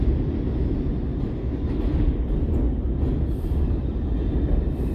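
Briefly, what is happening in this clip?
New York City Subway 2 train pulling out of an elevated station.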